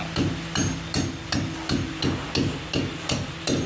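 Steady hammer blows on a concrete column, about ten evenly spaced strikes at nearly three a second, each with a short ring. The blows are chipping pock marks into the smooth concrete face so the plaster mortar will grip it.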